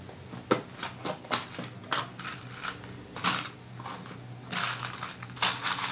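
Small plastic tub being opened and fingers rummaging through the small buttons inside: scattered plastic clicks and rattles, with a longer rustle about four and a half to five and a half seconds in.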